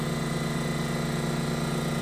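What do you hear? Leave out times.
Harbor Freight Fortress 27-gallon, 1.6 HP air compressor running up close, a steady, even pitched drone with no change in speed or level.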